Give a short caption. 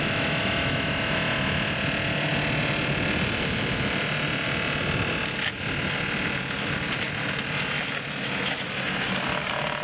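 Kraffter tractor-mounted forestry mulcher shredding branches and brush, its rotor running under load behind the tractor's engine. A loud, steady mechanical clatter with frequent sharp cracks of wood being broken up.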